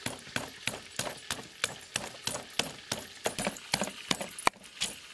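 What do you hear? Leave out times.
A wooden pestle pounding chillies in a heavy wooden mortar.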